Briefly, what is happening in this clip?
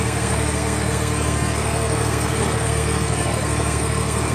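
Hydraulic car scrap baler machinery running with a steady, unchanging drone.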